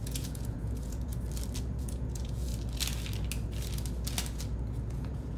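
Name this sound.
paper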